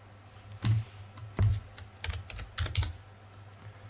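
Computer keyboard keys being tapped in an irregular run of about ten keystrokes, the loudest about one and a half seconds in, over a steady low electrical hum.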